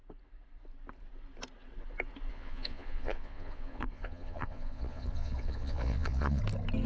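Underwater reef sound picked up by a GoPro: a low rush of water that fades in, with scattered sharp clicks and crackles. A low steady hum joins about halfway through.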